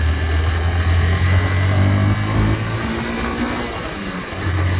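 Motorcycle engine running while riding along a road, with wind rushing over the microphone. The low engine hum changes about three seconds in.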